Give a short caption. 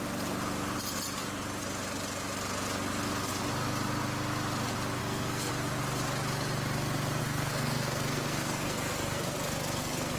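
Small single-cylinder petrol lawn-mower engine on a homemade remote-controlled mower, running steadily at a constant speed.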